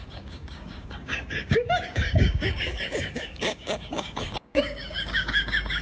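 Hearty laughter in quick repeated bursts, getting louder about a second in, broken by a brief silent gap at an edit a little past the middle.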